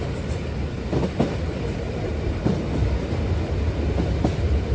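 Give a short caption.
Train running along the track: a steady rumble of the wheels and carriages, with irregular clacks as the wheels pass over rail joints.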